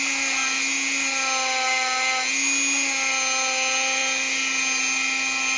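Handheld rotary tool with a small wire brush running at high speed, a steady whine with a brief waver about two and a half seconds in, as it scrubs grunge out of the grooves of an aluminum motorcycle brake caliper.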